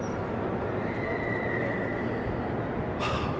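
Steady rushing noise of a busy station concourse. A faint, thin, high squeal comes in about half a second in and lasts under two seconds.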